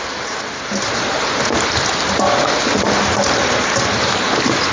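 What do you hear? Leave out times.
Hands squeezing and kneading raw chicken pieces in a thick marinade thickened with cheese: a steady wet squelching with scattered sharp clicks as the pieces knock and slap together.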